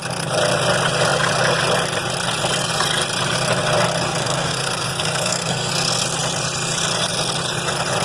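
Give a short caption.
Scroll saw running steadily, its reciprocating blade cutting intricate fretwork in a thin wooden board.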